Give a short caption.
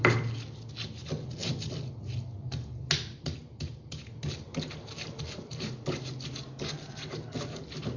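Stone pestle crushing and grinding garlic, turmeric, coriander and salt in a flat stone mortar, knocking and scraping stone on stone.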